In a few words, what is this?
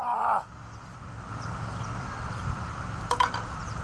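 softball bat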